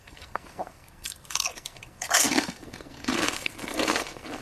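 Chips being bitten and chewed with loud crunching. A couple of sharp bites come about one and a half seconds in, then dense crunching runs for about two seconds.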